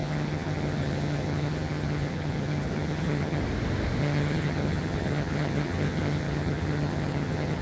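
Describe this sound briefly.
Sea surf washing steadily on a rocky coast, mixed with wind.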